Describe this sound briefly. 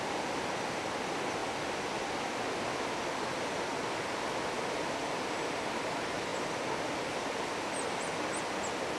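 River rapids: a steady rush of water flowing over rocks.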